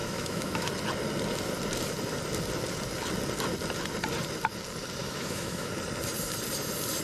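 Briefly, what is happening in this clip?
Strong wind buffeting the microphone: a steady, rumbling roar with a few faint clicks over it.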